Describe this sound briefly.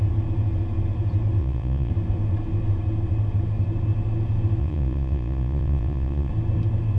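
Steady low drone of a Beechcraft Super King Air 350's twin PT6A turboprop engines and propellers in cruise descent, heard inside the cockpit.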